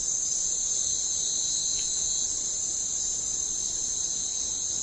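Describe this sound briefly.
Steady high-pitched chorus of insects, crickets or cicadas.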